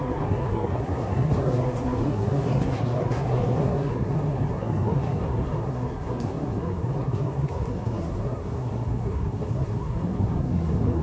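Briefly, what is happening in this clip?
Tram running along its rails.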